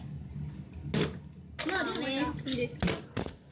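A child speaking briefly, with a sharp knock about half a second in and two more close together around two and a half seconds in.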